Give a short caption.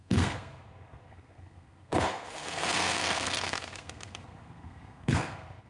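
A 500 gram consumer fireworks cake firing.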